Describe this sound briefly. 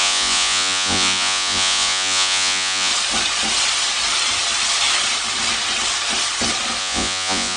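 Minced seasoned pork and sliced onions sizzling loudly in a hot nonstick frying pan.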